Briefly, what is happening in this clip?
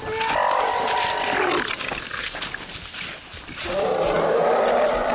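Lions attacking elephants at night: loud, drawn-out animal cries and roars in two bouts.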